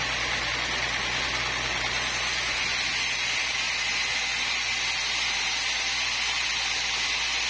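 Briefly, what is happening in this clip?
A large band sawmill running steadily, its motor humming continuously.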